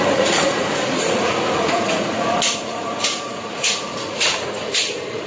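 A run of five sharp knocks, a little under two a second, beginning about halfway through, over a steady clatter of kitchen background noise.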